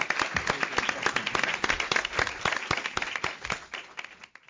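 Audience and panel applauding: steady, dense clapping that thins and fades out, cutting off just before the end.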